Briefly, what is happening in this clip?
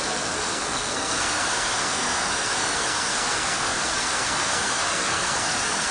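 General Electric F110-GE-100 afterburning turbofan running on a test stand in a hush-house test cell. It first runs with a high whine over its roar.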